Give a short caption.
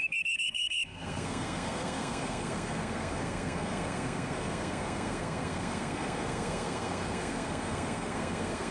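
Two loud, high-pitched whistle blasts.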